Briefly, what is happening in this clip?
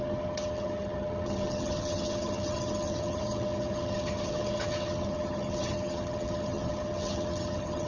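Steady electrical hum with a few faint clicks.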